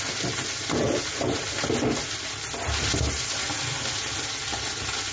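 Frankfurter sausages sizzling in a frying pan, a steady hiss, with a few short knocks of a utensil moving them in the pan.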